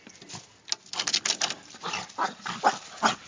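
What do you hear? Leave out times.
Dog barking.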